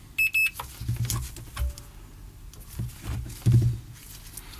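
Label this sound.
multimeter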